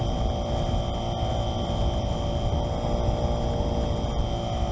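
Esky Eyas RC model plane's electric motor and propeller running steadily with a high whine, heard from a camera on the airframe, over a heavy low rumble as the plane taxis on grass.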